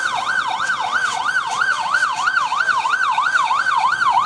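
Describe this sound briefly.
A siren sound in a fast yelp.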